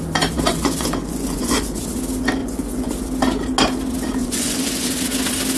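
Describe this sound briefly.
Hand work on scrap metal parts.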